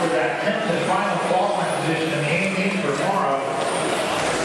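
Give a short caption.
A race announcer talking over the constant whine and hiss of radio-controlled electric touring cars running on a carpet track.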